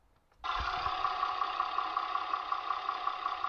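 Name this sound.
car engine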